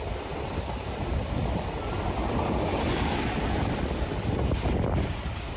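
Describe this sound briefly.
Large diesel trucks running at low speed, a steady low engine rumble.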